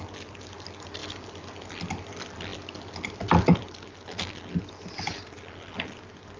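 Computer mouse clicks: two sharp clicks in quick succession about three and a half seconds in, then a few fainter clicks, over a faint steady hiss.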